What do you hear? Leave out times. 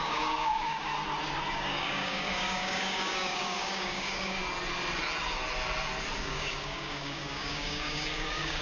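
Two small racing kart engines, buzzing close together as the karts lap the circuit, their pitch rising on each straight and dropping into the corners again and again.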